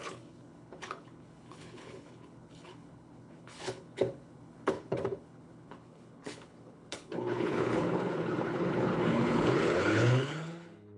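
Water pouring into a blender jar, then several separate knocks as chunks of fruit and spinach drop in. About seven and a half seconds in, a Vitamix TurboBlend VS blender starts blending, its motor rising in pitch as the speed dial is turned up, and the sound cuts off about three seconds later.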